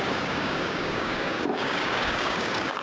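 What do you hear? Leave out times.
Strong wind blowing across the microphone: a steady rushing noise with a couple of brief jolts.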